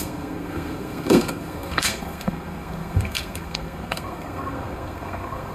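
A clear plastic water bottle being handled: a sharp knock and a click close together, then a few small plastic ticks and crinkles as it is gripped and opened.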